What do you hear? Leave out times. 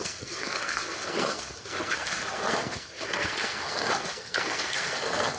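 Repeated irregular splashing and sloshing in shallow, muddy water.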